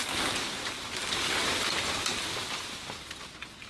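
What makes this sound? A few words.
bamboo chopping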